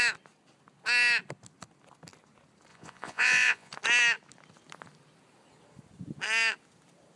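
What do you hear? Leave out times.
Young raven giving eight short, loud, nasal begging calls in twos and threes with pauses between, asking to be fed more.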